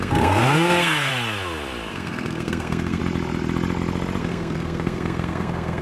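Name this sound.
chainsaw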